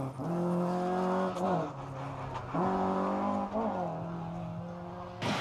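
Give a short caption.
Rally cars at full throttle on a gravel special stage, heard in several short cuts. The engines rev up and drop back again and again through gear changes.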